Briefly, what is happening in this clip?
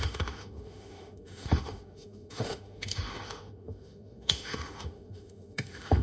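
Wooden spoon stirring dry flour, sugar and sesame seed mix in a large bowl: irregular scraping strokes through the powder, with occasional light knocks of the spoon against the bowl.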